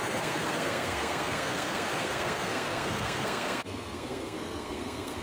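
Jacks River, a mountain river, rushing over rocks and small rapids as a steady wash of water noise. About two-thirds of the way through it drops abruptly to a softer, quieter flow.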